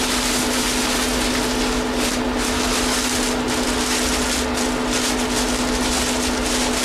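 Plastic bubble wrap crinkling and rustling as hands work it open and pull it away, with faint irregular crackles, over a steady electrical hum.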